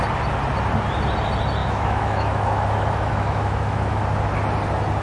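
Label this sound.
outdoor ambience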